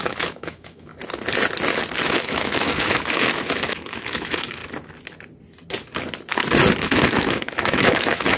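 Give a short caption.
Plastic bags crinkling as they are handled: a reusable FoodSaver zipper bag is opened and a plastic bag of carrots is pushed inside. It comes in two spells.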